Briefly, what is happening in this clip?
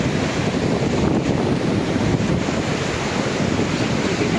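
Rushing whitewater of a fast river around an inflatable raft, a steady hiss and churn, with wind buffeting the microphone.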